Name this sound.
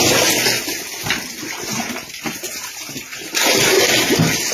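water splashing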